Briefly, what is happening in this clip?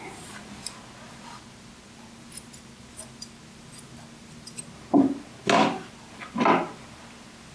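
Curved grooming scissors snipping the fur around a dog's paw, heard as faint light clicks.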